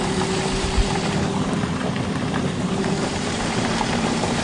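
Vehicle driving on a gravel road, heard from inside the cabin: a steady engine hum under continuous tyre and road noise.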